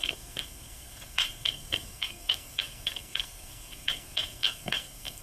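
A deck of tarot cards being shuffled by hand, the cards slapping together in sharp separate clicks about three a second, with a brief pause about half a second in.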